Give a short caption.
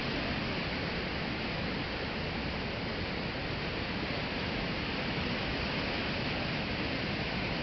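Floodwater pouring through the open spillway gates of a dam and churning in white spray below: a loud, steady rush of falling water.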